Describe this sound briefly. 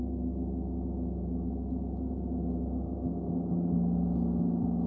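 36-inch Metatron gong played continuously with soft fleece-headed Olli Hess Moveline mallets: a sustained, humming wash of many overlapping tones.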